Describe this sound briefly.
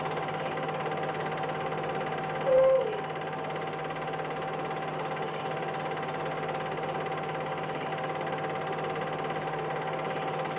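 Steady machine hum and hiss with a constant high whine.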